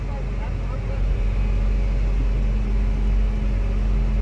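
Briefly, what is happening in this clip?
Hydraulic excavator's diesel engine and hydraulics heard from inside the cab, working under load as the boom and bucket dig and lift.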